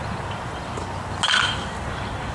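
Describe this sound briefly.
Sharp, ringing cracks of a baseball bat striking a ball.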